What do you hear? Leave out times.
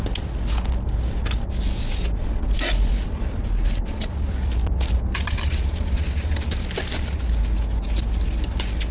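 A trowel scraping and tapping as wet cement mortar is packed into a mould against a thin metal cylinder.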